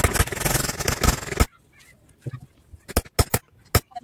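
Hammer blows on a car engine's piston and connecting rod: a quick run of sharp metal knocks for about a second and a half, a pause, then about five more separate knocks.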